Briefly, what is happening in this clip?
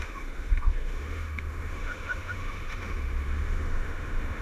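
Small dirt bike engine running steadily as the bike rides a dirt track, heard through strong wind rumble on a helmet-mounted camera's microphone.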